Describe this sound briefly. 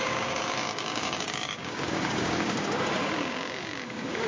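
A steady stream of motorcycles and scooters riding past at low speed, their engines dropping in pitch as each one goes by, with occasional revving.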